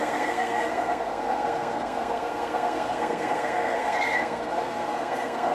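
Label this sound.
wood lathe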